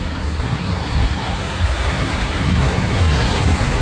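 Car tyres hissing on a wet road, the hiss swelling in the second half as a car draws near, over wind buffeting the microphone.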